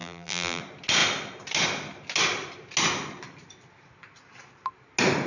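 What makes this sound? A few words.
hammer and chisel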